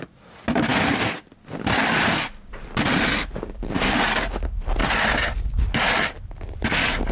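Plastic snow shovel scraping over packed snow, pushing wood chips and sawdust into a pile in short strokes about once a second, roughly eight in all.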